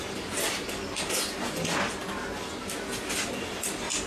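Close-up eating sounds: irregular wet clicks and smacks of chewing and biting as a piece of chicken is held in the fingers and torn apart.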